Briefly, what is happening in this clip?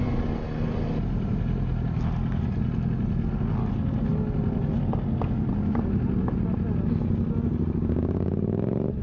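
Kawasaki Z400 parallel-twin motorcycle engine running on the move, with wind rushing over the microphone, in several stretches joined by abrupt cuts.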